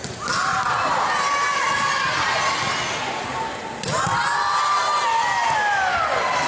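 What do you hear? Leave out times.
Volleyballs being hit and bouncing on a hardwood gym floor during a warm-up drill, with players' voices calling and chattering throughout.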